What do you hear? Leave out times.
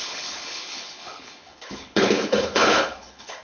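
Water running and splashing as aluminium milk jugs and churns are washed and scrubbed by hand.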